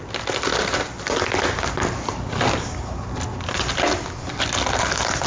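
Leaves of an iceberg lettuce being peeled off the head by hand, crisp leaves crinkling and snapping in irregular crackles, the loudest about four seconds in.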